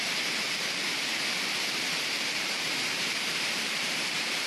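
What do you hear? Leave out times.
High waterfall crashing into the basin below: a dense, steady rush of falling water with no breaks.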